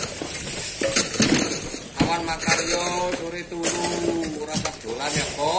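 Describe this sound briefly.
Indistinct voices talking and calling, with a few short knocks in between.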